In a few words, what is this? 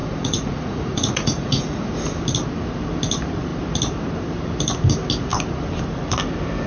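computer mouse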